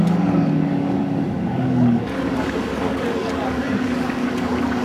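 Jet ski engines droning steadily. The sound changes abruptly about two seconds in, and a single jet ski's drone carries on after that.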